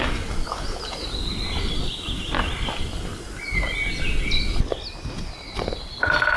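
Songbirds singing and calling in woodland: repeated short whistled notes and chirps. A low rumble underneath stops abruptly about four and a half seconds in, and a short buzzy trill comes near the end.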